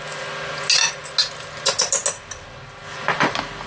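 Steel ladle clinking and scraping against the pressure cooker pot as the keema and potatoes are stirred, in several short clusters of sharp clicks, with a quick run of four about two seconds in.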